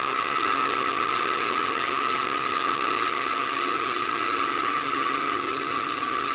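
Oil friction-wear test rig running on fresh oil: its electric motor spins a steel bearing ring against a loaded test piece, and the metal-to-metal rubbing gives a steady high-pitched tone over the motor hum. This is the sign that no load-bearing oil film has formed yet. The tone eases slightly toward the end.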